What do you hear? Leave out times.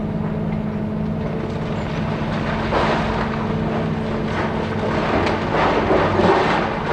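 Demolition excavator with a hydraulic crusher on its arm breaking up a concrete, brick and sheet-metal clad building: a continuous crunching and clattering of concrete and cladding breaking and falling, over the excavator's engine running.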